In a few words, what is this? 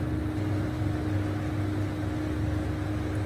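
machine hum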